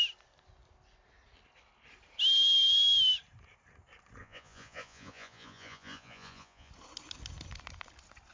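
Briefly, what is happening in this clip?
Two long, steady, high whistle blasts.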